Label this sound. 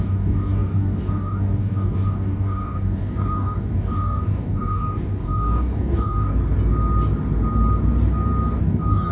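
reversing alarm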